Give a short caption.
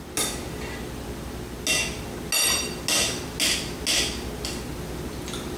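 A metal fork clinking against a plate while cutting soft cheese.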